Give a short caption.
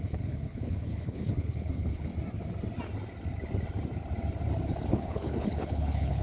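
Classic car engines running at low revs as the cars drive slowly past, with voices in the background.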